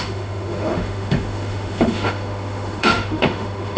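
Kitchen pans and utensils knocking and clinking: about six short, sharp knocks spread over a few seconds, over a steady low hum.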